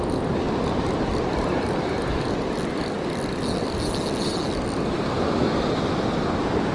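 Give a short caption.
Steady rush of breaking surf and wind on the microphone.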